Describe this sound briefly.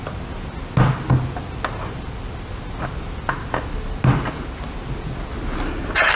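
A workbench clamp being set in a bench dog hole and tightened: scattered clicks and knocks.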